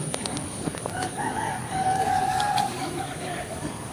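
A rooster crowing once, starting about a second in: a call of about two seconds that ends on a long held note.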